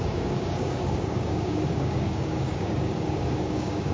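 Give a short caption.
Steady low rumble of a moving city bus heard from inside the passenger cabin.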